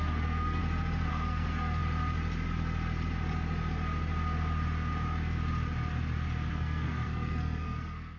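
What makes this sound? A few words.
tractor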